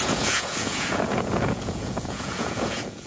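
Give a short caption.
Wind rushing over the microphone of a moving skier, mixed with skis scraping over packed snow.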